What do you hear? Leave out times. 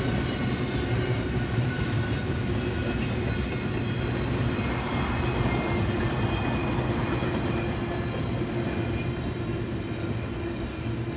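Double-stack container train's well cars rolling past close by.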